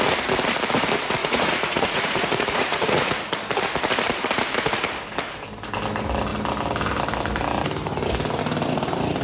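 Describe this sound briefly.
Dense firecrackers and fireworks going off all around, with many overlapping bangs and crackling.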